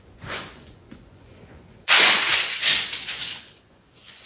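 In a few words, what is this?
paper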